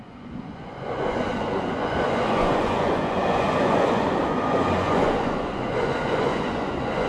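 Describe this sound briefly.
Train on the JR Tokaido Main Line passing the level crossing close by, its wheels clacking in a steady rhythm over the rails.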